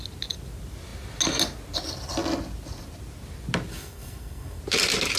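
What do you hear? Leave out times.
Hands handling chocolate packaging: faint, scattered small clicks and taps.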